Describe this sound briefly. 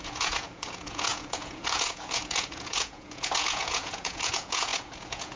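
Rapid clicking and clacking of a 3x3 Rubik's cube's plastic layers being turned in quick bursts during a timed speedsolve.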